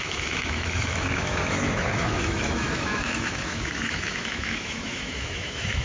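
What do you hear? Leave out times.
Fire hose spraying a steady jet of water onto a smoking metal fire tray and wet pavement: a continuous hiss.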